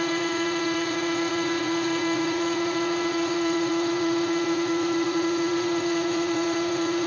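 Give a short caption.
Wood-Mizer WM4500 industrial band sawmill running with a steady machine hum.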